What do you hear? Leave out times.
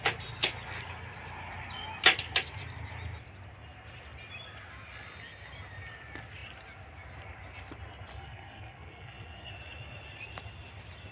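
Outdoor ambience.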